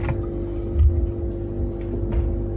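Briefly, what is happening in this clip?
Scattered light clicks and knocks of objects being handled on a countertop.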